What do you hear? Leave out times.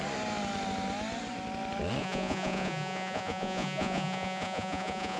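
Stihl MS 500i chainsaw running hard.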